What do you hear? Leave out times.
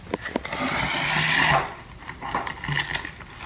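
Packaging being handled on a wooden table.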